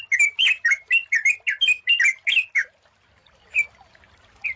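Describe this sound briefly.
Yellow-vented bulbuls chattering.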